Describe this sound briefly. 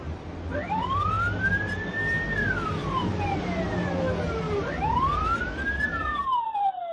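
Police siren wailing: a pitch that rises, briefly holds.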